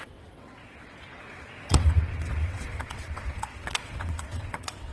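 Celluloid-type table tennis ball clicking back and forth off rubber paddles and the table in a fast doubles rally, the first sharp click coming about two seconds in, then roughly two or three clicks a second, with low thuds underneath.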